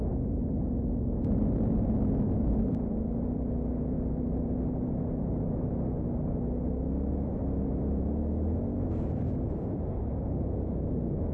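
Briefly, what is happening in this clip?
Yamaha Ténéré 700's parallel-twin engine running steadily as the motorcycle climbs a dirt track, its pitch rising and falling with the throttle.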